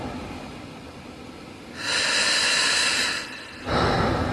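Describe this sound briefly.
A person breathing slowly and deeply, long breaths in and out.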